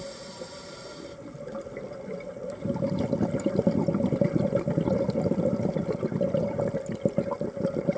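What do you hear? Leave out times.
Scuba diver breathing through a regulator underwater.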